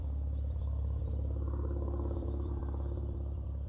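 A steady low mechanical hum, like an idling engine or motor, running without a break; a slightly higher tone in it grows a little stronger about the middle.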